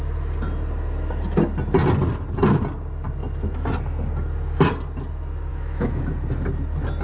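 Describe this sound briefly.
A truck engine idling steadily, with irregular metallic clanks and rattles of chains and hooks being handled on the tow truck's rigging.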